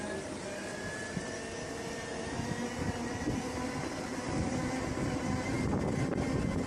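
Segway personal transporters' electric drives whining in steady tones that drift slowly in pitch as they roll along. A louder, rough noise joins from about five and a half seconds in.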